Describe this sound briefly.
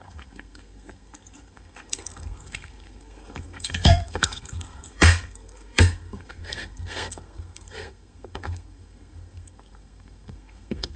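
Close-up eating sounds: a serving spoon and fork clinking and scraping against a glass bowl, ceramic bowls and a plate in scattered sharp knocks, some loud, with chewing in between.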